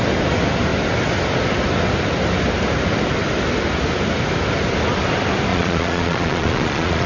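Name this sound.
fire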